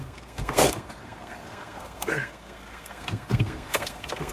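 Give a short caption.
Inside a moving car: a few sharp clicks and knocks.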